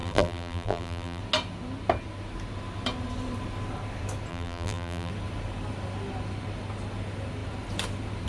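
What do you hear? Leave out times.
Meat cleaver chopping through marinated goose onto a chopping block: a dozen or so irregular sharp knocks.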